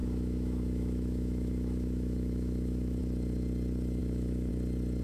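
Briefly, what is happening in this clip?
Honda Civic Si's 2.0-litre four-cylinder engine just after a cold start, heard at the exhaust tip.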